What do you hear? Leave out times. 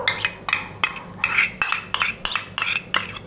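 Metal spoon scraping and tapping against stainless steel bowls, scooping ginger-garlic paste from a small bowl into the mixing bowl: a run of about a dozen quick metallic clinks.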